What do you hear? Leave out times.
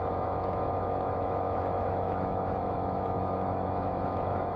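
Outboard motor on a small flats skiff running steadily at high speed while the boat planes, with water rushing off the hull. The engine note holds steady with no change in pitch.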